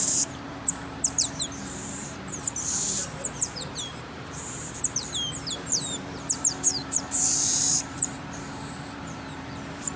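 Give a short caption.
Marmosets calling: a rapid scatter of very high-pitched chirps and short falling whistles, with a few longer hissing bursts in between.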